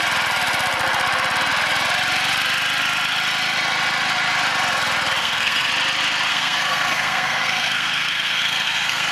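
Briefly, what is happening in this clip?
Small gasoline engine of a Mott hammer knife flail mower running steadily under load while the mower cuts tall grass.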